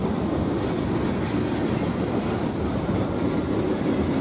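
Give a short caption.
Mixed manifest freight train rolling past close by. The wheels of its tank cars, covered steel coil cars and lumber-laden centerbeam flatcars run over the rails with a steady, loud rumble and clickety-clack.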